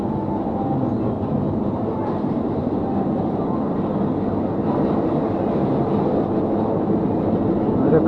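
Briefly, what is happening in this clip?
Steady, even rumbling background noise inside a convenience store.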